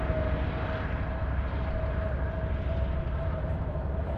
neoscenes: 250 ton mining trucks